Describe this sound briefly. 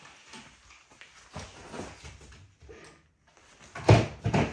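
Capuchin monkeys scuffling and bounding about on a bed: the bedding rustles.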